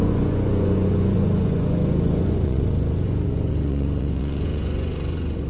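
Skar Audio SVR-12 12-inch subwoofer, bare on the bench with no enclosure, playing the low end of a downward bass sweep from 150 Hz to 20 Hz. It is a low hum with overtones that gets steadily quieter as the tone drops toward the bottom of the sweep.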